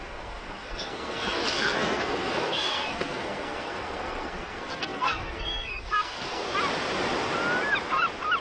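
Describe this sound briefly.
Gulls calling over the steady wash of surf.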